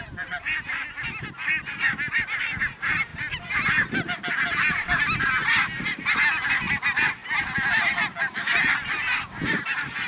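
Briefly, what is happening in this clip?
A large flock of barnacle geese calling as it flies in.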